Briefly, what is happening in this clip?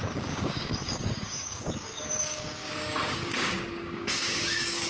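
City bus in motion heard from inside the cabin: continuous engine and road noise on wet streets.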